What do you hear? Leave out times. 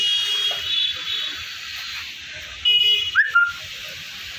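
Vehicle horn honking in traffic.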